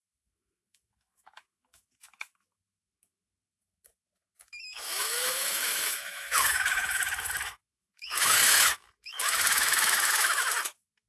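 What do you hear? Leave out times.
Cordless electric screwdriver fitted with a 3D-printed torque limiter, running in short bursts on the screws of a small metal plate.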